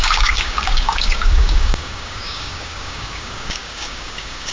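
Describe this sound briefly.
Water dripping and splashing as sardines are cleaned and scored with a knife over a pot of water, with scattered small clicks and drips.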